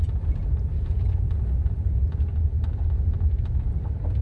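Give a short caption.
Steady low rumble of an RV driving slowly on a gravel road, heard from inside the cab, with scattered faint ticks of gravel under the tyres.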